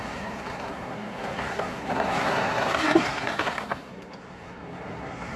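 Hidromek backhoe loader's diesel engine running steadily as the bucket swings. About two and a half seconds in, a louder rush of wet earth and stones pouring out of the bucket onto the spoil heap, with a few knocks of stone on stone and a clack near the end.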